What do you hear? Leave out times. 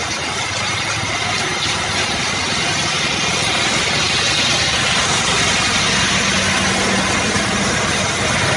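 Steady heavy rain falling on a wet road, an even hiss. A motorbike passes through the rain.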